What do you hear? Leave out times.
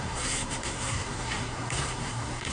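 Flux sizzling in short, faint bursts as a soldering iron melts solder onto a wire at a transformer terminal, over a low steady hum.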